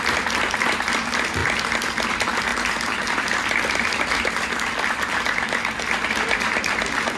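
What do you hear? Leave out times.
Audience applause in a school gymnasium.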